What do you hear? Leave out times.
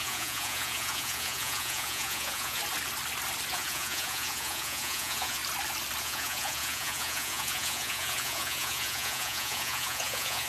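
Water pouring steadily from a pipe outlet into a koi pond, splashing and frothing on the surface, with a steady low hum underneath.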